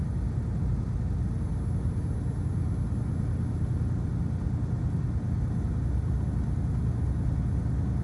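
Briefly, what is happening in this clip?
Inside a semi-truck's cab cruising at highway speed: a steady, low engine drone mixed with road and tyre noise.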